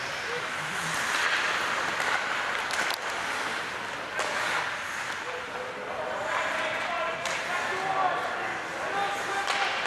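Ice hockey game in a rink: spectators and players shouting and calling out over a steady crowd hubbub, with a few sharp knocks of sticks, puck or bodies against the boards.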